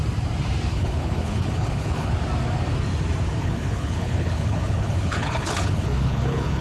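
Steady low rumble of street traffic and motorbike engines, with faint voices and two short clicks a little past halfway.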